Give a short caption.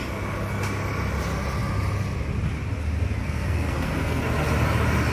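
Road traffic going by.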